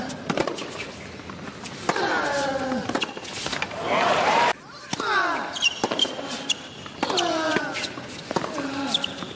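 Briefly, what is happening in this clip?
Tennis rallies: sharp clicks of racket strikes and ball bounces.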